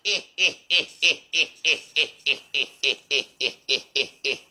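A man laughing in a steady run of short 'ha' pulses, about three a second, each dropping in pitch.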